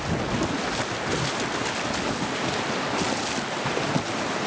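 Whitewater rapids rushing and splashing around a raft, a steady, loud roar of churning water with short splashes.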